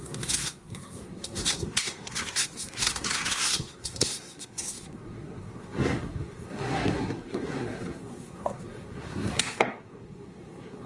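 Kitchen prep handling: slices of crumbly frozen cheese dough rustled and scraped onto a parchment-lined metal baking sheet, then a chef's knife cutting and knocking on a wooden cutting board, with a few sharp knocks near the end.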